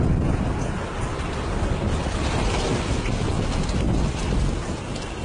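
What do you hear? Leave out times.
Heavy rainstorm.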